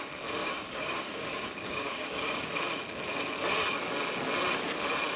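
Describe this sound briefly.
Steady rushing noise of wind on a sailboat's deck while the sail is being hoisted.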